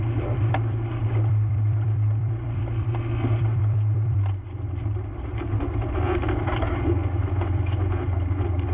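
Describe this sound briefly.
ATV engine running under way on a dirt trail, its note dropping and rising several times with the throttle, over a steady clatter and knocking from the rough ground.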